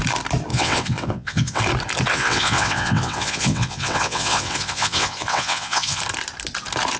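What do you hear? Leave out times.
Foil wrapper of a 1991 Upper Deck football card pack being torn open and crinkled by hand, a continuous run of crackles and rips.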